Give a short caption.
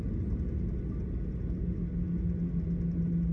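Steady loud low rumble of a jet airliner in flight, as heard inside the cabin.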